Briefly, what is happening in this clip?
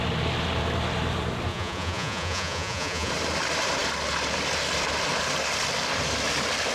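Motorboat engine running under way at speed, over rushing water and wind buffeting the microphone.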